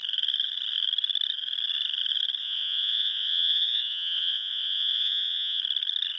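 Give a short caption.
A dense spring chorus of frogs calling, many overlapping rising trills repeating without pause.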